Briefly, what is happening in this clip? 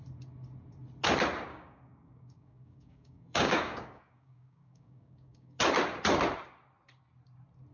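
Five shots from a 9mm Glock pistol on an indoor range, fired at a deliberate pace with two in quick succession. Each shot ends in a short echo off the range walls.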